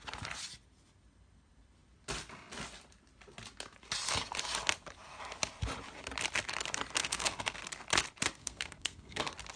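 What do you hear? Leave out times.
Clear plastic packaging being crinkled and pulled open by hand.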